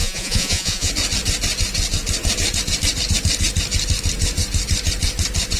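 Mesh sieve shaken quickly side to side over a mixing bowl, sifting flour, cocoa powder and salt: a faint, fast, even rattle of short strokes, several a second.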